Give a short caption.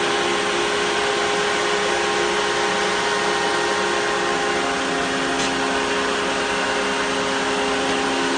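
Steady hum and whir of a powered-up Daewoo Puma 1500SY CNC turn-mill centre, heard at its open electrical cabinet.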